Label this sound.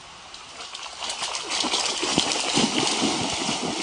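dog splashing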